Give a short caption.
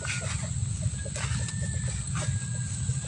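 Footsteps and rustling of a person walking along a bitter gourd row over dry soil and plastic mulch, above a steady low rumble. Soft, quick clucking of chickens repeats in the background.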